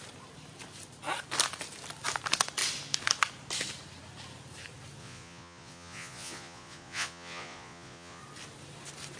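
Dry leaves and twigs crackling and snapping: a quick cluster of sharp crackles between about one and four seconds in, then one more snap about seven seconds in.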